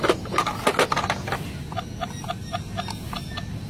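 Plastic toy ambulance being handled as its buttons are pressed, with a few clicks and knocks in the first second. After that come faint short blips, several a second.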